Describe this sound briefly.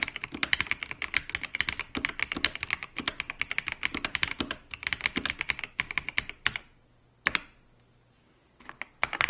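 Fast, continuous typing on a Keychron V1 Max mechanical keyboard with Gateron Jupiter Red linear switches and OEM-profile keycaps, fitted in a 3D-printed case: a dense run of key clacks.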